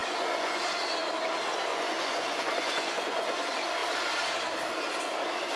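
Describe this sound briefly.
Steel wheels of a passing trailer-on-flatcar intermodal freight train rolling on the rails, giving a steady, continuous rolling noise as the trailer-loaded flatcars go by.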